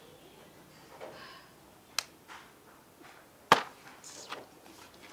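Two sharp clicks about a second and a half apart, the second the louder, with faint rustles between them: a pen and the paper pages of a notebook being handled.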